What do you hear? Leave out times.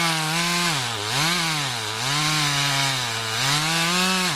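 Stihl two-stroke chainsaw at full throttle cutting into the base of a tree trunk, its engine pitch dipping and recovering as the chain loads up in the wood.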